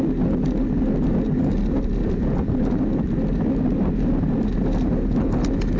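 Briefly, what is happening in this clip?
Wind rushing over a bike-mounted action camera as a mountain bike is ridden, with the rumble of the ride beneath it: a loud, steady, low roar with many small rattles throughout.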